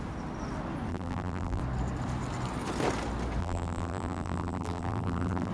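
Busy city-street traffic noise, a steady hum of passing vehicles, with a single sharp knock about halfway through.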